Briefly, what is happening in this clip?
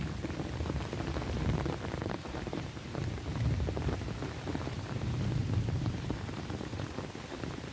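Heavy rain falling steadily on leaves and open pond water.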